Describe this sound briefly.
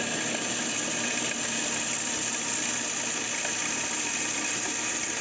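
Homemade electric corn sheller running, its motor and threshing drum making a steady, dense mechanical noise with a low hum.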